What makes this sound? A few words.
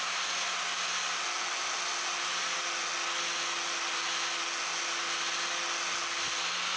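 angle grinder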